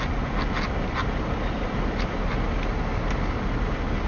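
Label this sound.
car radio buttons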